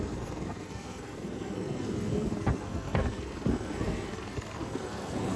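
HAL Dhruv helicopter hovering low close by, its rotor blades beating in a fast steady thud under the engine's whine. A few louder thumps come about two and a half to three and a half seconds in.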